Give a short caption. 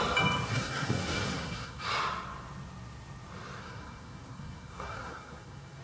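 A man breathing heavily through his nose as he lies face down, just woken: a few separate snorting breaths over a steady low hum.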